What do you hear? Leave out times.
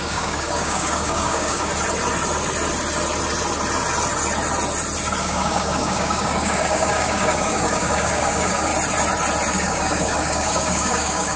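CNC plasma torch cutting 12 mm steel plate at 90 A: the plasma arc's steady hiss, strong in a high-pitched band, without a break.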